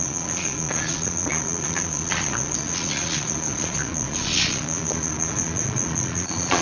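A thin, high-pitched pulsing trill runs steadily over a low hum, with a few faint soft clicks from handling at the counter.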